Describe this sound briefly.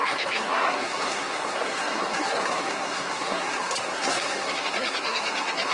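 Magpie chattering in a rapid dry rattle.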